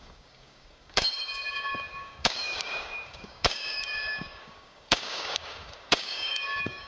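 Six 9mm pistol shots from a Glock 17, spaced about one to one and a half seconds apart. Each shot is followed by the ringing of a steel plate target as it is hit and knocked down.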